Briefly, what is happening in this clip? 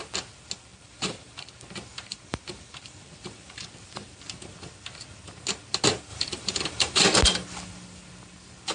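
Printer running.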